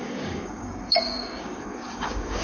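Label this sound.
insects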